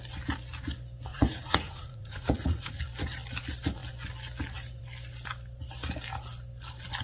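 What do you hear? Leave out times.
Grated cassava dough being mixed with its seasoning in a bowl.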